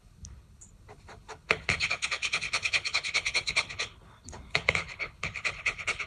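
Dog panting rapidly, close up: a few scattered breaths at first, then two runs of fast panting at about nine breaths a second with a short break between them.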